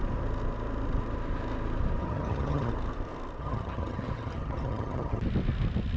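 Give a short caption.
Motorcycle running on the ride down a mountain pass, its engine mixed with heavy, steady wind and road noise on the rider's camera microphone.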